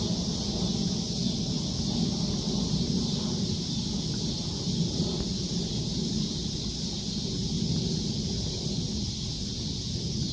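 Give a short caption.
Steady high-pitched hiss of outdoor background noise, with a faint low hum underneath.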